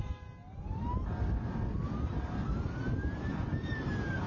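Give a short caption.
Wind and road noise from a fast-moving car.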